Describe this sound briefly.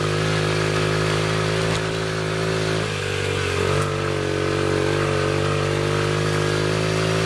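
Dirt bike engine heard from on board while riding a bumpy trail, its note rising and falling with the throttle.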